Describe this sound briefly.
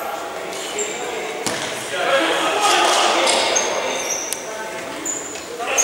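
Futsal match in an echoing sports hall: players shout to one another in repeated bursts, while the ball is kicked and bounces on the hard court with sharp thuds. Short high squeaks of shoes on the floor come in between.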